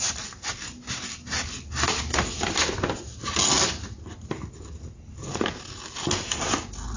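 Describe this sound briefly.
Scissors cutting through a printed paper sheet in a run of short, irregular snips, with the paper crinkling as it is handled.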